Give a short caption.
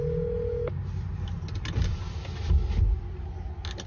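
Phone ringback tone from an outgoing call on speakerphone.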